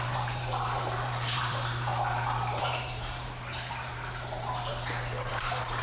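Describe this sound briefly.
Water gurgling and splashing in an open wastewater treatment tank riser, over a steady low hum, with a few small clicks of handling.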